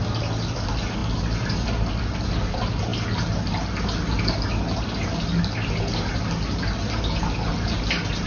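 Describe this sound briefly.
Hot-spring water running steadily from a stone spout into a stone bath, with small drips and splashes.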